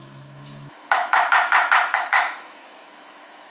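A metal spoon clinking against a small ceramic bowl: about seven quick ringing taps in a row, each at the same pitch, a little over half a second in.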